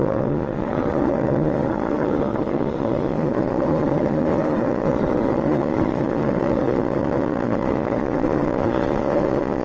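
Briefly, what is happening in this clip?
Longboard wheels rolling fast over tarmac.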